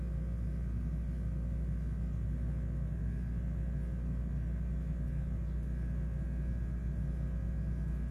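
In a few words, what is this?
machine hum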